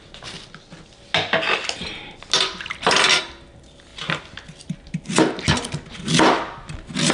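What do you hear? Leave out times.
Cleaver chopping peeled sweet potatoes into slices on a plastic cutting board.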